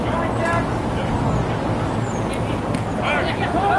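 Indistinct voices calling out across a soccer pitch during play, growing louder from about three seconds in, over a steady low background rumble.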